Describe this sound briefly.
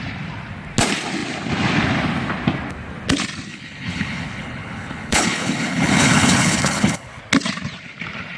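5-inch aerial firework shells going off in a row.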